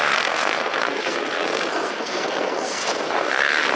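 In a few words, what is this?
motorcycle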